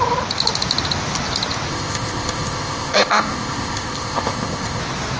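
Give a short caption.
Domestic duck quacking.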